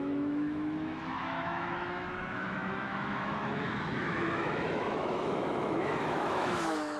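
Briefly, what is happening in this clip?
Porsche 911 GT3 RS's naturally aspirated flat-six engine accelerating hard, its note climbing in pitch through the gears.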